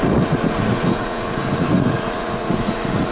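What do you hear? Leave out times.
Diesel engine of a railroad track-maintenance machine running steadily, with a constant hum over an uneven low rumble.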